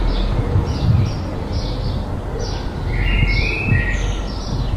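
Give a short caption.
Several small birds chirping and twittering.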